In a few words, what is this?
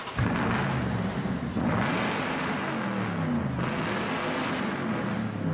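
truck engine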